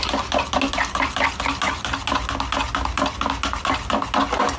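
A kitchen utensil stirring plaster of Paris and water in a cup, rapid clicking and scraping against the cup as the powder is worked until saturated.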